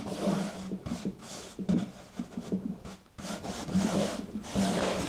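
Paintbrush strokes laying white primer onto the fluted wooden slats of a round table: faint, repeated swishing of the bristles rubbing over the ridged surface.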